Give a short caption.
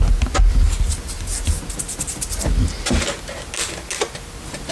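Handling noise from a foam board box lid being cleaned of excess hot glue along its seams: scattered light clicks, scrapes and soft knocks.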